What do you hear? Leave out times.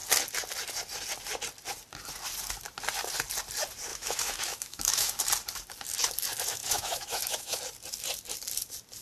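Rolled diamond painting canvas and its paper wrapping crinkling and crackling continuously as it is rolled backwards against a tabletop to flatten the curl of the poured-glue canvas.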